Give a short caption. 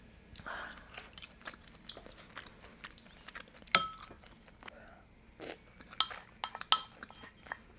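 Close-miked eating of budae jjigae: chewing and mouth sounds with scattered sharp clicks of a spoon and chopsticks against the pot.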